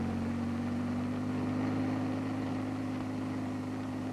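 Bell H-13 Sioux helicopter in low flight, its piston engine and rotor giving a steady drone that rises slightly in pitch.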